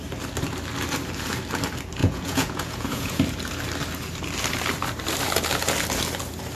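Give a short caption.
Crinkling and rustling of packing wrap, handled and pulled apart in irregular bursts as a wrapped item is taken out of a box.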